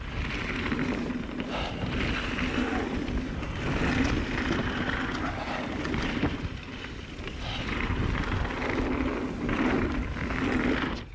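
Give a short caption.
Mountain bike descending a dirt singletrack: a continuous rumble of tyres on the trail with frequent knocks and rattles over bumps, and wind buffeting the microphone.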